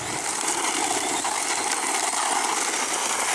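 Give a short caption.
HiMOTO RC monster truck with a brushless electric motor driving on loose gravel: the motor whine rises and falls with the throttle over the crunch and spray of gravel under the tyres, swelling in waves as it accelerates and spins.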